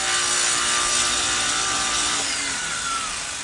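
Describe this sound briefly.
Electric wet tile saw running with its blade spinning, steady and loud.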